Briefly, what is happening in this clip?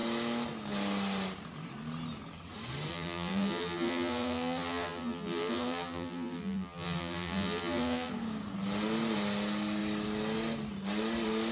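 Demolition derby car's engine revving hard over and over.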